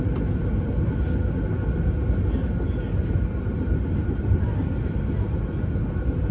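Z3-class tram running along the track, heard from beside its doors: a steady low rumble with a faint steady hum over it.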